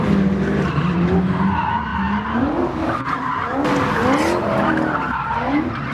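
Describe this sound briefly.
Drift cars' tyres squealing steadily as they slide, while the engines rev up and down over and over on and off the throttle.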